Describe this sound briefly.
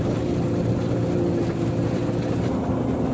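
John Deere 2066 combine harvester running steadily while harvesting wheat, its engine and machinery giving a continuous hum. The tone shifts slightly a few times.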